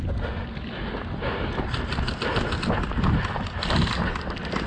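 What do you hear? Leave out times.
Airsoft gun firing.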